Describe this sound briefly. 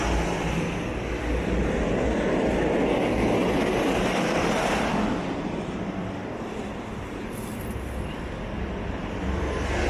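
Road traffic on a city street: cars passing on the road alongside, rising and fading in several swells.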